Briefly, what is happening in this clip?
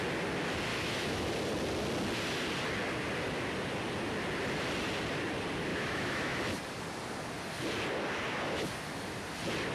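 Loud rushing wind buffeting the microphone of a camera worn by a wingsuit flier in freefall.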